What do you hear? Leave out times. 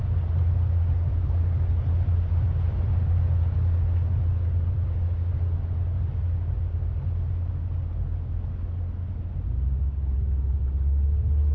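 Pontoon boat's motor running steadily under way, a low drone over a wash of wind and water noise.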